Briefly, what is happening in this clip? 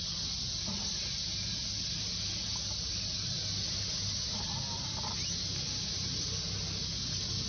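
Steady high-pitched outdoor background hiss with a low hum beneath it, unchanging throughout.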